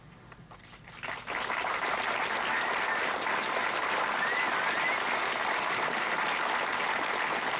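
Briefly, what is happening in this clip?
A crowd applauding.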